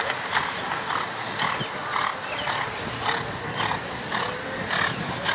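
A horse's hooves striking the sand arena footing at a canter, a dull beat about every half second.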